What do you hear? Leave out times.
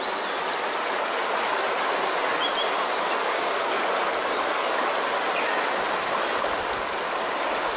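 Shallow stream flowing steadily over pebbles: a continuous rushing of water.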